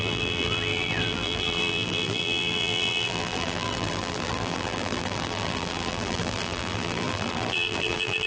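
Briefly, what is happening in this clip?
Street traffic with vehicle horns.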